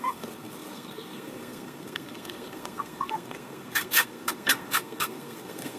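Four-week-old Jack Russell Terrier puppies giving faint short squeaks and whimpers, with a quick run of sharp clicks about four seconds in.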